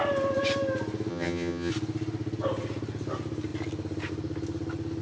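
Small engine running steadily, a low, fast-pulsing hum that carries through. In the first second a young macaque's short squeal falls slightly in pitch over it.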